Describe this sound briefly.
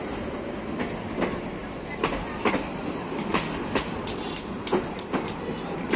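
Passenger train coaches rolling past at close range.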